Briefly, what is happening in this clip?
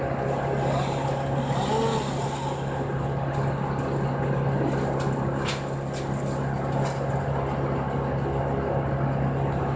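Brush chipper's engine running steadily at constant speed, a loud even drone.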